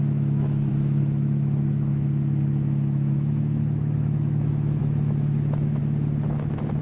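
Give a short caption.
Tow boat's inboard engine running steadily at towing speed, heard from on board at the stern.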